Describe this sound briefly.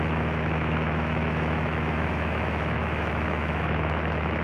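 Cessna 152's four-cylinder air-cooled Lycoming engine and propeller running steadily in cruise, heard from inside the small cabin as a constant low engine tone under an even rush of air and engine noise.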